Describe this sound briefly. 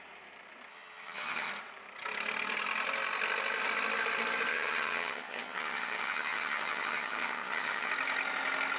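Zetor 7211 tractor's diesel engine running under load as it pushes snow with a rear-mounted bucket. The engine note changes abruptly several times.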